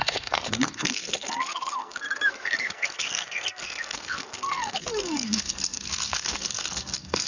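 Clear plastic shrink wrap crinkling and tearing as it is peeled off a plastic Mini Brands capsule ball. From about a second in to just past five seconds there are a few squeaky sliding tones, rising and then falling.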